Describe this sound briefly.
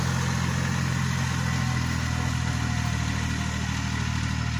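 Yanmar 1610 three-cylinder diesel tractor engine running steadily under load while pulling a hay rake.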